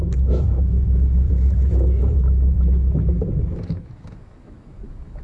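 Sit-on-top fishing kayak being paddled: a loud low rumble with a few knocks of the paddle, which drops away about four seconds in to quieter water and hull sounds.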